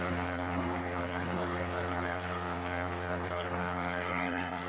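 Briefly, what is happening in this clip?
Fishing boat's engine running steadily: a loud, even, low drone with a stack of steady hum tones that holds throughout while the catch is brailed aboard.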